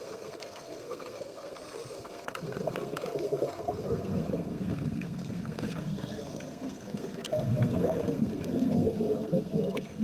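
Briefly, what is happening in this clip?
Muffled underwater sound heard through a camera housing: a scuba diver's exhaled bubbles gurgling in irregular surges.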